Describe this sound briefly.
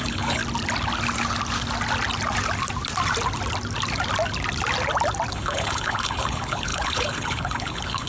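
Water trickling and splashing.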